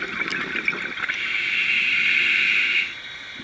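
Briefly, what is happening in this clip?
Underwater water and bubble noise picked up by the camera.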